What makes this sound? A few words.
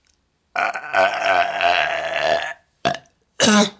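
burp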